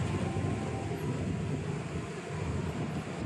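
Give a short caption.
Diesel engine of a Mercedes-Benz 1570 city bus heard from inside the passenger cabin, pulling with its pitch rising and falling.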